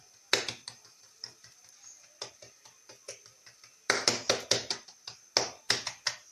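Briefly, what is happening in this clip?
Clatter of kitchen utensils and dishes.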